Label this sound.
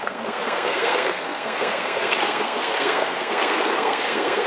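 waves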